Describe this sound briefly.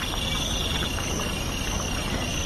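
Night insects chirping in regular, evenly repeating high pulses, with faint scattered clicks and rustles from wild boar foraging at the bait.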